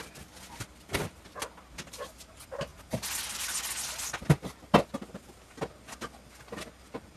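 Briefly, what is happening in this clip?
Household cleaning noises: scattered knocks, clicks and bumps of objects being handled and moved.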